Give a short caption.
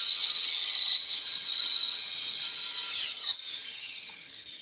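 An electric hand planer runs over wooden boards, its motor pitch dipping and recovering with each pass.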